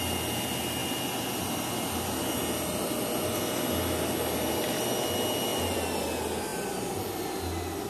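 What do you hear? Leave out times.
Electric centrifugal juicer motor running steadily under load as carrots, cranberries and blueberries are pushed through its feed chute, with a whining tone over the noise.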